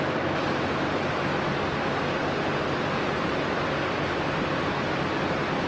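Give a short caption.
Steady, even din of heavy construction machinery running, a dense rumble and hiss with no distinct knocks or clanks.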